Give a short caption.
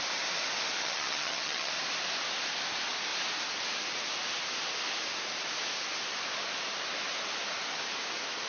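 Ryūmon Falls, a large waterfall, rushing steadily in the distance, gradually fading.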